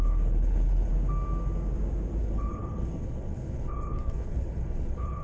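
Truck reversing alarm beeping steadily, a single tone about once every second and a quarter, over the low rumble of a truck engine.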